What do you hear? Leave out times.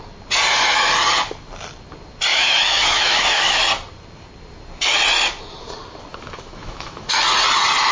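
Homax aerosol spray-texture can spraying drywall texture onto a wall: six bursts of hissing spray.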